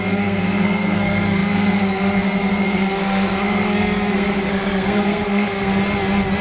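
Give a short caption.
Cheerson CX-20 quadcopter's four brushless motors and propellers buzzing, heard close up from the drone itself.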